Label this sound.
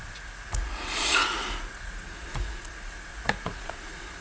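computer mouse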